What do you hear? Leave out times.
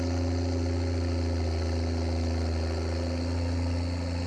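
Steyr 8130 Turbo tractor's six-cylinder turbo diesel running under load while driving, towing a 12,000-litre water tanker, heard close to its upright exhaust stack. The engine note drops and climbs again several times as the revs change.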